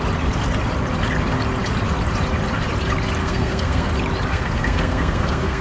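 Stream water running and trickling over stones, a steady splashing rush close to the microphone.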